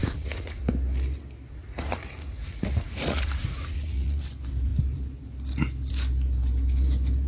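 Scattered crunching, snapping and rustling of dry twigs and spruce-needle litter on a forest floor, with a hand pulling a mushroom up out of the litter near the end.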